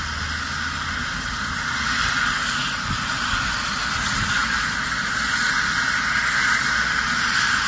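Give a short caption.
Rescue helicopter's turbine engines running up on the ground: a high whine and hiss that rises in pitch and grows steadily louder.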